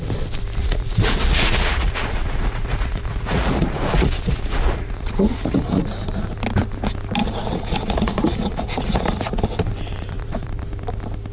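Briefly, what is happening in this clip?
Handling noise at a workbench.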